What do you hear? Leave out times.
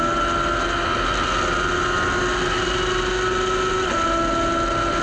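Thunder Roadster TRX race car engine at racing speed, heard from the cockpit, over wind noise.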